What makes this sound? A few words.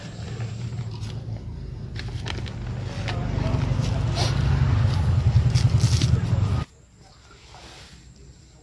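soil handling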